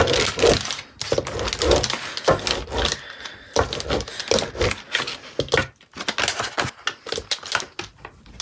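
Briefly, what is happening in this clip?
Crinkled brown packaging paper rustling and crackling as it is handled, pressed and rolled over with a paint brayer, in irregular bursts of crackles and clicks with short pauses between them.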